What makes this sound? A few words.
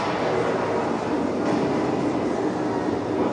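music playback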